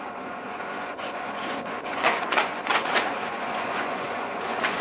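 Steady whirring hum and hiss of an old camcorder's own tape mechanism picked up by its microphone, with a few short sharp noises about one and a half to three seconds in.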